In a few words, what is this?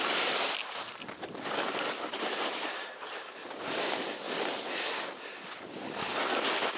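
skis on snow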